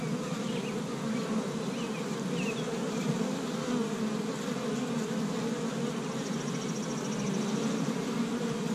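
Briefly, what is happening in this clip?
Steady hum of many honey bees buzzing as they fly in and out of the entrance of a busy, active hive.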